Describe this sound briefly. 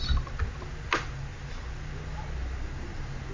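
Computer mouse clicks: a few single clicks.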